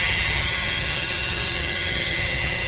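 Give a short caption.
Hirobo Sceadu RC model helicopter running on its floats on the water, a steady whine made of several constant tones. An uneven low rumble lies underneath.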